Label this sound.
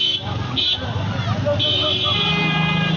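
motorcycle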